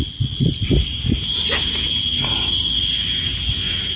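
Steady high-pitched insect chorus over a flooded rice-field swamp, with a few brief low thuds in the first second and a half.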